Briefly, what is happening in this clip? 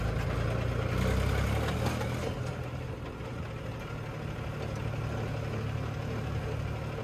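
Mahindra tractor's diesel engine running steadily at low speed as the tractor is driven slowly.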